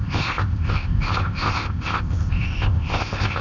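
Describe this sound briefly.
Axial SCX24 1/24-scale rock crawler's small electric drivetrain working as it crawls over rock, with many sharp, irregular ratchet-like clicks from its gears and tyres.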